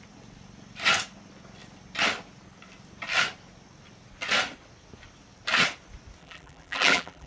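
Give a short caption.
Steel shovel blade scraping and scooping through a dry mix of cement and gravel on hard dirt ground.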